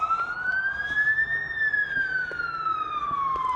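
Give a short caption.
Emergency vehicle siren in a slow wail.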